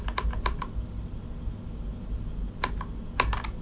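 Computer keys tapped in short, sharp clicks: a quick run of about half a dozen in the first second, then a few more near the end.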